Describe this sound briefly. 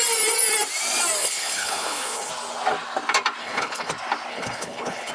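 Electric power tool working steel engine-bed parts: it runs and bites into the metal, its pitch dipping and recovering under load.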